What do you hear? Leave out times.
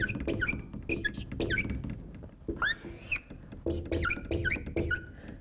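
Dry-wipe marker squeaking on a whiteboard as arcs and numbers are drawn: a run of many short squeaks whose pitch bends.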